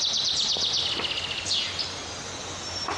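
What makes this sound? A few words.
jay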